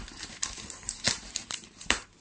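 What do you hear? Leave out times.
Packing material being handled while unpacking a parcel: paper and plastic crinkling and rustling.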